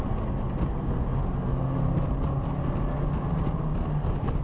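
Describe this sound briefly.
A car's engine heard from inside the cabin during a hard track lap, over heavy wind and road rumble.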